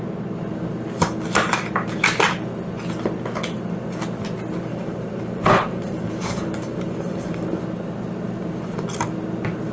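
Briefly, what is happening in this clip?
Tarot cards being shuffled and handled: scattered snaps and clicks of cards.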